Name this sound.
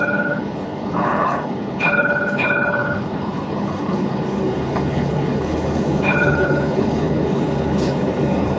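tram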